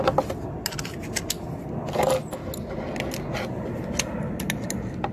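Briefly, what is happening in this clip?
Small metal parts clicking and clinking as a flap sanding disc is fitted onto its arbor and a nut and washer are threaded on by hand.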